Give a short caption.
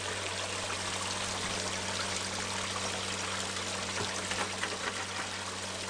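Water running and splashing through a Golden Dirt Bags Sluicafina sluice box as pay dirt is washed over its riffles and mesh.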